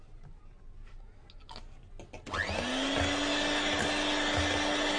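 Electric hand mixer switched on about halfway through, spinning up to a steady whine as its beaters whip a creamy egg-and-sugar cake batter, with a few knocks during the run.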